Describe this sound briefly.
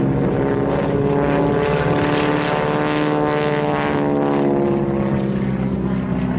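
Piston engines and propellers of a formation of two North American AT-6D Texans and an Extra 300 aerobatic plane droning overhead.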